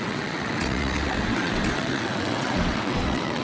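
Steady outdoor rushing noise with irregular low muffled thumps.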